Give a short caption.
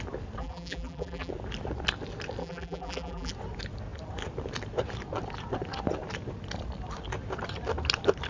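Close-miked eating sounds: chewing and wet mouth clicks of rice and dal eaten by hand, with the squish of fingers mixing rice. Short clicks run throughout.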